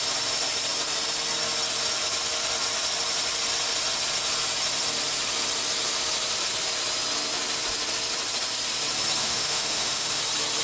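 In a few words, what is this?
drone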